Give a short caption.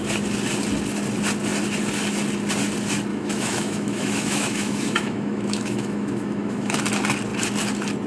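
Aluminium foil and a plastic bag crinkling in short bursts as hands unwrap frozen pancakes, over a steady low hum.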